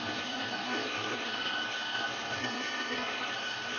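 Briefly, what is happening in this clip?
4-axis stone CNC router running steadily: a constant spindle whine over an even hiss.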